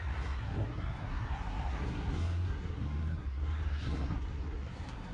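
Street traffic noise with a motor vehicle's engine. Its low hum is loudest from about one and a half to three seconds in, over a steady rumble and hiss of traffic.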